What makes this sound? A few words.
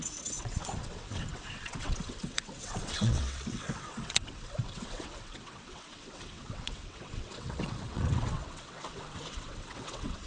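wind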